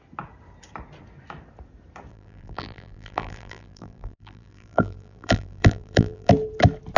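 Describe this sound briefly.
Wooden pestle pounding in a wooden mortar.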